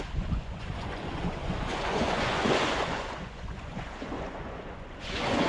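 Small waves lapping onto a sandy river shore, swelling a little after two seconds in and again near the end. Wind buffets the microphone with a low rumble.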